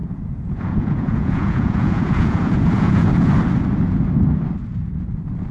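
Wind buffeting the microphone of a camera on a tandem paraglider in flight: a low, steady rush that swells with added hiss about half a second in and eases near the end.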